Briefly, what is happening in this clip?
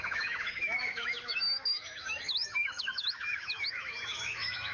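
White-rumped shama (murai batu) singing in a contest cage: a fast, varied, unbroken stream of whistles, trills and chirps, overlapping with the songs of other shamas hung nearby.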